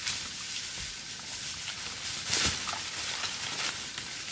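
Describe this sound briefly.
Outdoor ambience: a steady hiss with scattered rustles and crackles.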